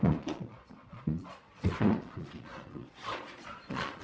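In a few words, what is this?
dog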